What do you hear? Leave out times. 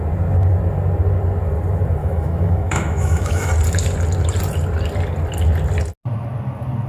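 A steady low hum with soft scraping and handling sounds as dry rice flour and salt go into a steel saucepan.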